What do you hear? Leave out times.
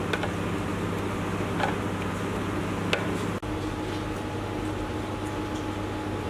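Steady mechanical hum of kitchen equipment, like a fan or air-conditioning unit, with a few light clicks and taps.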